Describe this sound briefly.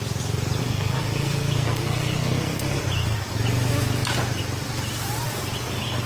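A flying insect buzzing close by.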